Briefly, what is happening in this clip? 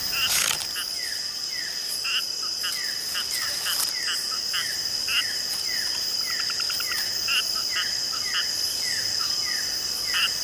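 Night-time forest insect chorus.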